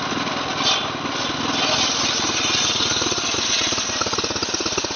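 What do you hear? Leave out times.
Engine of a homemade circular-saw mill running steadily.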